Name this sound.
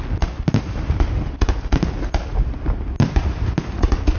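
fireworks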